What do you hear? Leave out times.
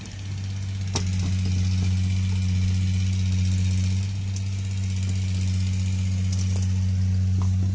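A steady low mechanical hum, like a machine running in the background, with a few light metallic clicks and taps as an O-ring and parts are fitted onto a hydraulic pump housing.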